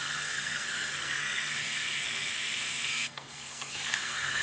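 Aerosol spray can hissing as it is sprayed down a spark plug hole, a long steady spray that stops about three seconds in, followed by a second, shorter spray near the end.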